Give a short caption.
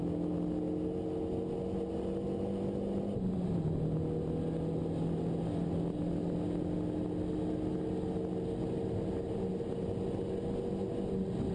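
Renault Megane RS250's turbocharged 2.0-litre four-cylinder engine heard from inside the cabin while driven hard on track.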